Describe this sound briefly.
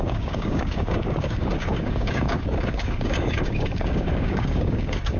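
A harness horse's hooves beating steadily on the track in a quick, even clip-clop, over a continuous low rumble.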